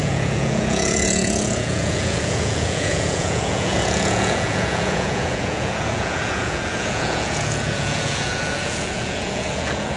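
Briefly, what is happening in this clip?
Street traffic heard from a moving bicycle: cars and motorcycles running nearby, over a loud, uneven low rumble.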